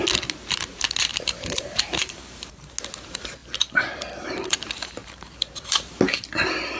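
Steel lock pick clicking and scraping against the pins in the brass plug of a Chateau C970 stainless steel discus padlock as it is worked back and forth under light tension. The clicks come thick at first and sparser later.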